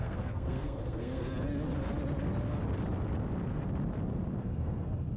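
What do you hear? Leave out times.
A 1991 Yamaha WR250's two-stroke engine heard from on the bike, revving up through the gears over steady wind noise on the microphone.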